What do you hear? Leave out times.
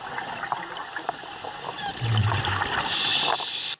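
Underwater sound of a scuba diver.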